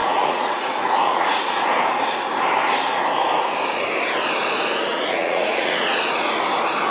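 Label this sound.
gas torch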